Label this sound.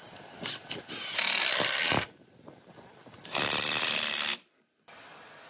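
cordless drill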